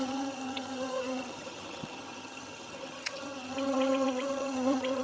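A flying insect buzzing, a steady low hum that wavers and swells louder in the second half. A single sharp click comes a little past two and a half seconds in.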